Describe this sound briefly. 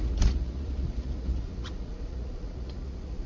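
Car cabin noise picked up by a dashcam microphone.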